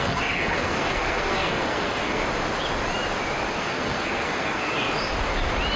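Outdoor bird ambience: a steady hiss with scattered short, curving chirps from small birds.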